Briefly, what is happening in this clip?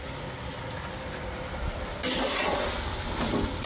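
Irregular knocks and clatters of hard objects being handled.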